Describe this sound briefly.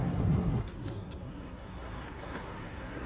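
Wind buffeting the microphone over the wash of sea surf on a rocky shore, a steady rumbling noise.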